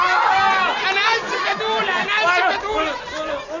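Several women's voices shrieking and crying out at once in overlapping high-pitched screams of fright.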